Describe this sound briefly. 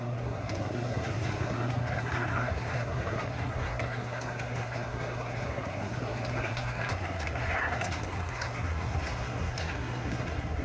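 Pickup truck engine idling steadily, a low even hum.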